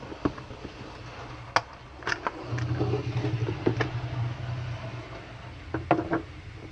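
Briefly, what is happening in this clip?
Sharp plastic clicks and knocks as the body shell of a OO-gauge Hornby Class 155 model train is prised off its chassis, about a dozen in all, with a low hum in two stretches.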